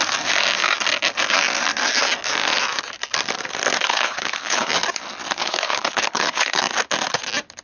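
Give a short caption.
Latex twisting balloons rubbing and scraping against each other and against fingers as a balloon nozzle and tail are stretched and tied into a knot: a continuous scratchy rustle broken by many small clicks.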